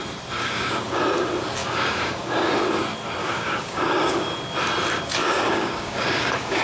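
A person breathing hard and rhythmically, about one heavy breath every second and a half, out of breath while walking uphill after climbing stone stairs. A few faint clicks sound between the breaths.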